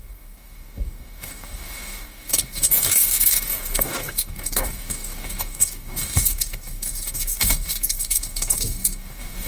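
A bunch of keys jangling and clinking, starting about a second in, loudest about two and a half seconds in, then going on in smaller rattles.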